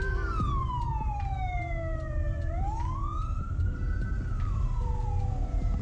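A siren wailing, its pitch sliding slowly up and down about every four seconds, over passing road traffic.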